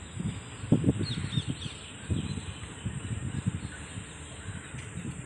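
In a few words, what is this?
birds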